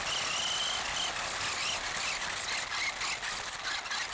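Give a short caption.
Radio-controlled car's motor and drivetrain, heard through a camera mounted on the car.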